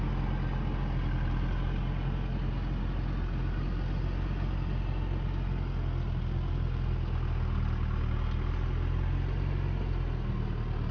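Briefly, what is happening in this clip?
Diesel engine of a heavily loaded Thaco Forland truck running steadily under load as the truck works its way forward out of sandy mud.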